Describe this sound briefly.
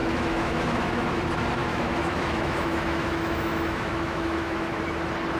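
Boeing 777-200ER's twin General Electric GE90 turbofans at takeoff thrust, a steady jet roar with a droning tone running through it as the airliner lifts off and climbs away.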